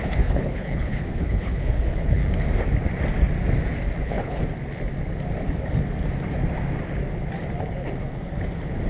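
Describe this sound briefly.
Wind buffeting the microphone of a chest-mounted GoPro on a boat at sea, a steady low rumble, with waves washing against the hull.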